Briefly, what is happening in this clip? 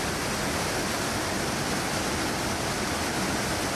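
Water pouring through a fish ladder's narrow notch and crashing into a foaming pool below: a loud, steady rushing that does not change.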